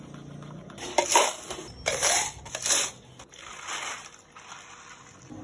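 Ice cubes dropped into plastic cups in about three loud clattering bursts. Then iced tea is poured from a plastic jug over the ice with a softer hissing crackle.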